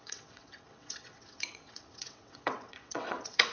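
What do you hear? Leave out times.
Metal spoon and fork clinking and scraping against a ceramic bowl and plates while eating, in scattered sharp clicks.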